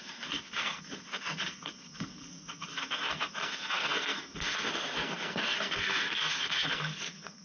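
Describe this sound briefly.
Hand-handling noises of a model airplane's horizontal stabilizer being slid and worked back and forth through its slot in the fuselage: irregular rubbing and scraping with light taps and clicks.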